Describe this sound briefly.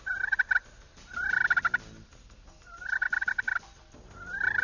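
Eastern wild turkeys gobbling again and again, with runs of quick, evenly spaced yelping notes.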